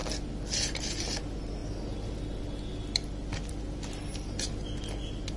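Hands rubbing masala paste onto raw fish steaks on a steel plate: faint wet squishing and scattered light clicks of fingers and fish against the metal, with a brief scrape about half a second in. A steady low hum runs underneath.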